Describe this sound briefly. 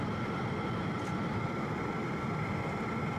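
Steady aircraft engine drone with a constant high whine, heard from on board.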